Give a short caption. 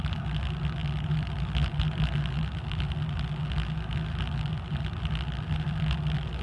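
Bicycle riding along a paved trail: a steady low rumble of wind on the handlebar-mounted microphone, with tyre noise on the asphalt.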